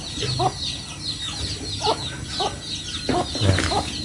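Chickens clucking, with short high chirps repeating throughout.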